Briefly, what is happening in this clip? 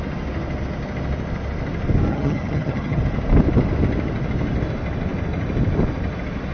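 Tracked combine harvester running steadily in the distance as it cuts the crop, heard as a continuous low engine drone with irregular rumbling surges.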